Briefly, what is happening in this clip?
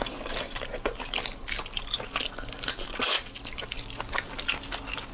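Cooked crayfish shells cracking and crunching as they are twisted and peeled apart by hand, in many irregular sharp snaps, with close-up chewing and mouth sounds.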